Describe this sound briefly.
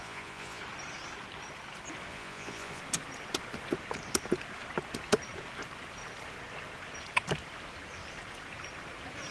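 Hands rubbing and squeezing seasoning into a raw whole chicken.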